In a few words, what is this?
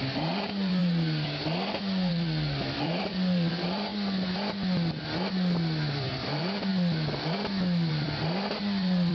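car engine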